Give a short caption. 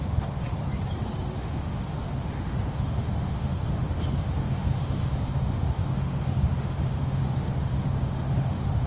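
Outdoor marsh ambience: an insect, such as a cricket, chirps in a steady high pulse throughout over a low rumble.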